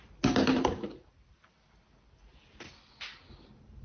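A quick run of sharp knocks and clicks about half a second in, like objects being handled close to the microphone, followed by two faint clicks around three seconds in.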